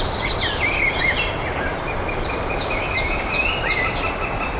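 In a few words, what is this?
songbird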